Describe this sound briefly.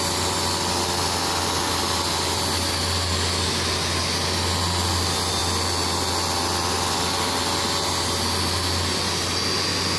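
A vacuum-type cleaning machine motor running with a steady whine.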